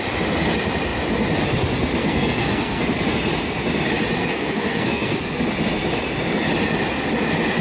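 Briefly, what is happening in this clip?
Freight train rolling past, its wheels clicking over the rail joints in a steady clatter.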